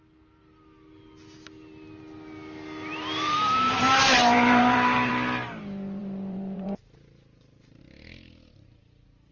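Off-road race vehicle approaching at speed and passing close by. Its engine grows louder, peaks with a rush of tyres and dirt about four seconds in, then drops in pitch as it moves away. The sound cuts off suddenly about six and a half seconds in.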